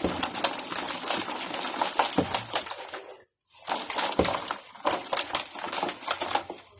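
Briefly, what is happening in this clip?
Loam soil and small stones being shaken through a plastic crate used as a sieve over a plastic basin: a dense rattling, scraping clatter in two long stretches.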